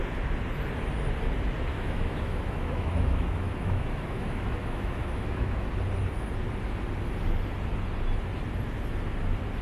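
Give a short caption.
Steady road traffic on a busy city road: a constant low rumble of passing vehicles.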